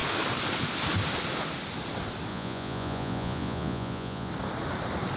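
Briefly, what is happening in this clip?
Low ocean waves breaking and washing up a sandy beach.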